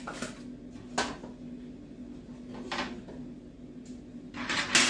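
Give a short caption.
Plastic flush-button parts (mounting frame and actuator rods) being handled on a ceramic toilet lid.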